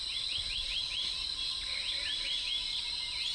種瓜路4-2號, TaoMi Li, Puli Township - Early morning
Birdsong, Chicken sounds, Frogs chirping, Early morning